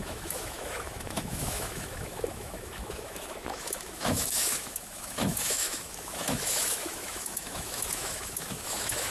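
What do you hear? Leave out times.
Choppy lake water slapping against the hull of a moving aluminum canoe.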